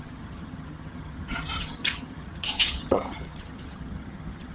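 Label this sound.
cat paws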